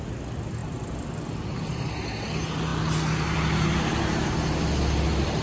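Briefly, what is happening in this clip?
City street traffic: a steady rumble of engines and tyres.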